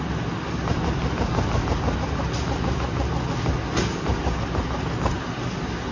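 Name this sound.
paintbrush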